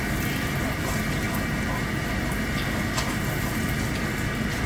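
Butter sizzling steadily as it froths and browns in a stainless steel skillet, with a silicone spatula stirring it and scraping the pan.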